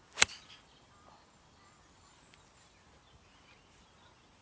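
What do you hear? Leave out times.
A golf iron striking the ball in a full swing.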